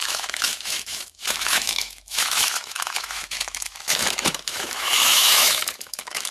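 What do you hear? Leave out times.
Plastic bags of slime squeezed and crumpled by hand.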